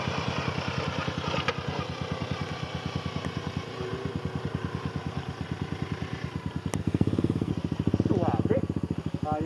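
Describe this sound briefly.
Motorcycle engine idling steadily.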